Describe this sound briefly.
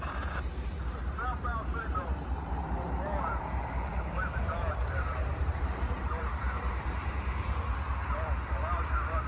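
Double-stack intermodal freight train's well cars rolling past, wheels running on the rails with a steady low rumble and a wavering squeal coming and going.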